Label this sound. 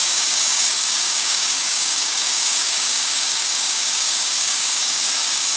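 compressed air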